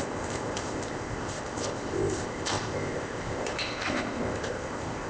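Small plastic push-button switch parts handled by hand: light scraping, then a few sharp clicks about two and a half and three and a half seconds in as the parts are fitted to a panel.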